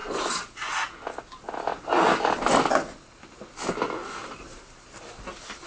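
Irregular rubbing and scraping noises close to the microphone, loudest about one and a half to two and a half seconds in.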